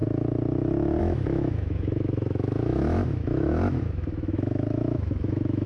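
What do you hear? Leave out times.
Single-cylinder sport ATV engine under way on a sandy trail, revving up and down several times with the throttle as the quad rattles over rough ground.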